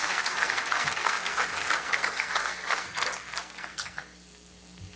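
Large audience applauding, the clapping thinning out and dying away about four seconds in. A single sharp knock near the end.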